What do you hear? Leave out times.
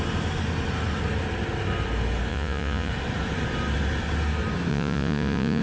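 Heavy mining machinery running steadily and loudly: the big diesel engines of a hydraulic mining excavator and haul truck at work.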